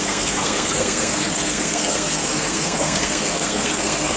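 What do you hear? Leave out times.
Steady rush of running water in a goldfish tub, with a faint low hum underneath.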